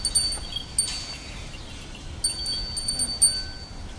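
Small brass bell on a decorated bull's neck garland jingling, in two spells of rapid ringing: one in about the first second and one near the end.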